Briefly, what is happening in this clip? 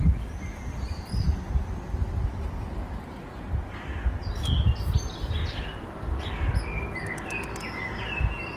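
Honey bee buzzing in spells, a low hum that comes and goes, with small birds chirping and twittering throughout.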